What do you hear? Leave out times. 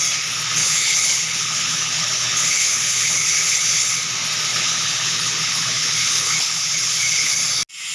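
Shielded metal arc (stick) welding on a pipe joint: the electrode's arc hissing and crackling steadily over a low hum.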